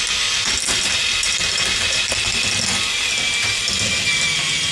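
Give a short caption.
K'nex ball machine running: the motorised lifts run steadily with a ratcheting click, while plastic balls clack along the tracks in scattered clusters of sharp clicks.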